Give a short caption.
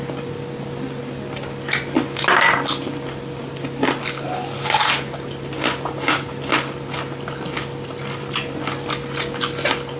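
Wet squishing and clicking of fingers mixing rice with oily chicken curry gravy on a plate, mixed with chewing. The sounds come in irregular short bursts.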